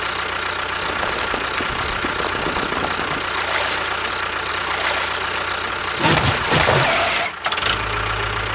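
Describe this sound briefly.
Miniature model tractor running steadily, a continuous engine-like hum.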